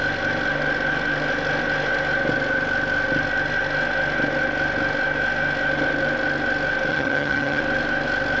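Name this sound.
quilting machine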